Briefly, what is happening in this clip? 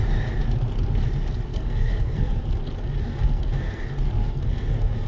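Wind rushing over an action camera's microphone on a moving bicycle, a steady low rumble with road noise.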